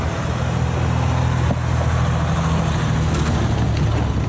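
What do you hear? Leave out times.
Jeep Wrangler JL EcoDiesel's 3.0-litre V6 turbodiesel running steadily as the Jeep drives along a dirt trail.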